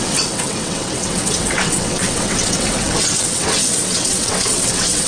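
Hot oil sizzling and crackling around a battered ball of ice cream as it deep-fries in a pan, with many small pops. It grows busier in the second half as a slotted spoon moves in the oil.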